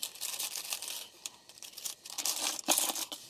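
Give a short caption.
Thin clear plastic component bags crinkling and rustling as they are handled and opened, in irregular spells with quieter gaps between them.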